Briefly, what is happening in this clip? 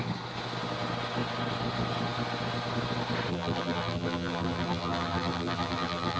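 Drill press motor running steadily while the bit is fed into a stainless steel steak knife.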